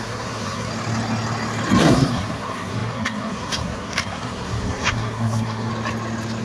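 Diesel engine of a side-loading recycling truck running, a steady low hum, with a short louder burst of noise about one and a half seconds in and a few light clicks later on.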